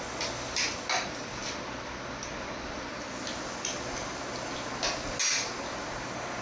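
Light clinks of stainless steel plates being handled and set down, two close together about a second in and a sharper one about five and a half seconds in, over a steady hiss.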